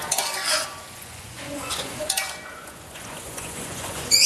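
A metal spatula scraping and clinking against a metal wok as mushrooms are stir-fried, in uneven strokes, with a louder ringing sound near the end.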